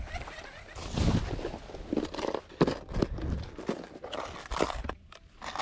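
Close handling noise of fishing gear: rustling and knocks, with a sharp click about two and a half seconds in, as a clear plastic tackle box of soft plastic baits is handled and opened.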